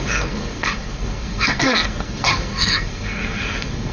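A baby making short, breathy vocal noises: four or five brief huffs and squeaks, one of them sliding down in pitch.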